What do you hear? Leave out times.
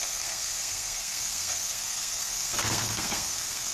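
Potato fries sizzling steadily as they deep-fry in hot oil, nearly done.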